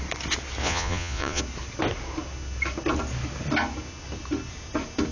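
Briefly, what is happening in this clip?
A baby's hands patting and slapping a mirror's glass in irregular taps.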